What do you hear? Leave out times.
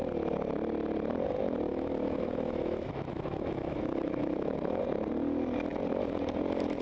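Enduro dirt bike engine heard close up, revving up and dropping back again and again as the rider works the throttle and shifts gears along a rough trail.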